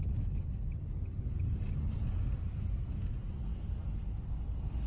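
A car driving at low speed, heard from inside the cabin: a steady low rumble of engine and tyres on the road.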